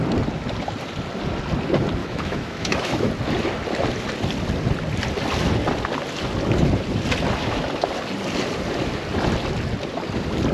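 Wind buffeting the microphone over water sloshing against a boat's hull, with short splashes from a hooked tarpon thrashing at the surface beside the boat.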